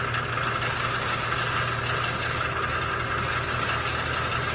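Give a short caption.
Air tool working on an alloy wheel.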